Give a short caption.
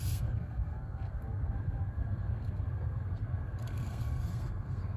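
Low steady rumble inside the cabin of a 2023 VW ID.4 electric car creeping slowly into a parking space, with a few faint clicks.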